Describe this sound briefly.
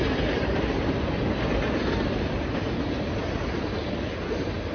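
Freight train of covered hopper cars rolling past close by: a steady loud rumble of steel wheels on rail.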